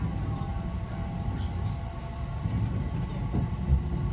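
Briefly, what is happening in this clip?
Cab interior of a low-floor articulated light-rail car under way: a steady low rumble of wheels on rail with a faint motor whine.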